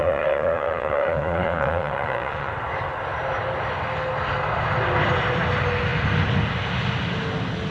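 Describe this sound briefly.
Bombardier CRJ regional jet landing, its rear-mounted turbofan engines giving a steady whine that slowly falls in pitch.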